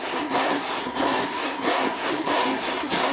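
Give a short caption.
Handsaw cutting a wooden board with steady back-and-forth strokes.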